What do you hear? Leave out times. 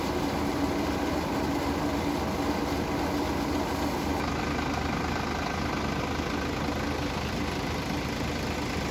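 Sonalika tractor's diesel engine running steadily under load, driving a threshing machine whose spinning drum adds to a loud, constant mechanical din.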